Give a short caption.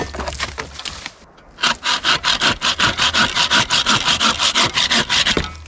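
A wooden-framed bucksaw with a Bahco 21-inch dry-wood blade cutting through a small branch of a fallen tree in quick, rhythmic back-and-forth strokes. It starts with a few light strokes.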